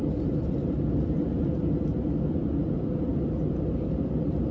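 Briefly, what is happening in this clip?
Steady cabin noise inside an Airbus A320neo in flight: a low, even rumble of the engines and the airflow over the fuselage, with a faint steady hum.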